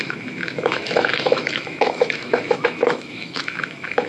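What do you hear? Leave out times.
Hands squeezing and kneading a soaked bar of soap in thick foamy lather: wet squelches with a dense, irregular crackle of small pops and clicks. A faint steady high tone runs underneath.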